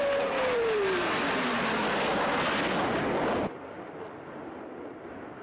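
Chengdu F-7 fighter's single turbojet passing overhead: a loud jet noise with a whine that falls in pitch as the jet goes by. About two-thirds of the way through it cuts abruptly to a quieter, duller jet rumble.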